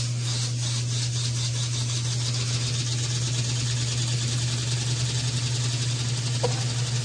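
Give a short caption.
Small model steam engine running on steam from a mini boiler, the steam hissing and chuffing in quick, even beats as the steam valve is opened. It sets off suddenly and settles into a fast, steady run, over a steady low hum.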